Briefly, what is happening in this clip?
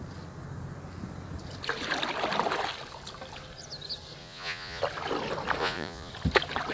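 Canoe paddling: irregular paddle strokes splashing and dripping, with a few sharp knocks of the paddle on the hull.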